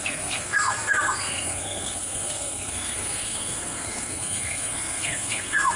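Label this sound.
birds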